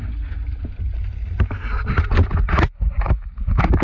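Wind buffeting the microphone with a steady low rumble. Over it, from about halfway in, comes a run of sharp splashes and knocks as a snorkeller kicks away from the side of a small aluminium boat.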